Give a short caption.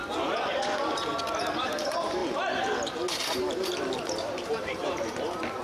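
Men shouting and talking, with a few sharp thuds of a football being kicked.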